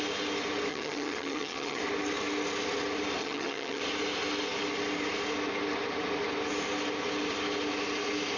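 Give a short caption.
Hand sanding on a wood lathe: sandpaper pressed against a spinning turned wooden spindle gives a rough rasping hiss that swells and drops away several times as the paper is pressed, lifted and moved along the piece. Under it the lathe's motor runs with a steady hum.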